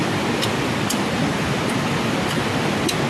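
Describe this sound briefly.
Wood fire crackling.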